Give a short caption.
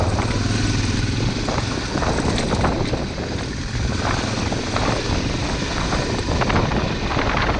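Honda Transalp 600's V-twin engine running under way, mixed with heavy wind buffeting on the microphone and the rattle and crunch of tyres over a gravel track.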